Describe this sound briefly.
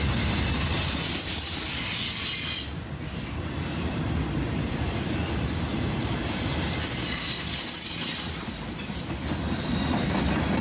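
Double-stack intermodal freight train passing close at speed: a steady heavy rumble of container well cars on the rails, with high-pitched wheel squeal coming and going.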